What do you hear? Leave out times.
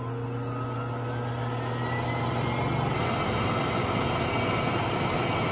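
Microwave oven: a few button beeps.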